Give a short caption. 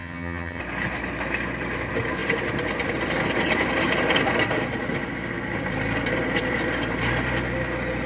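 Komatsu bulldozer's diesel engine running steadily under work, with rattling and clanking from the machine.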